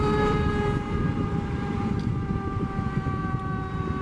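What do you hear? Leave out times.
Fire engine siren sounding one long tone that falls slowly and steadily in pitch, the way a mechanical siren winds down, over the low rumble of traffic and engines.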